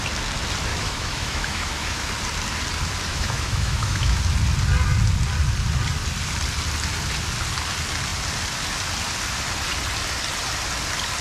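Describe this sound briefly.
Steady heavy rain falling on a flooded road and pattering on an umbrella.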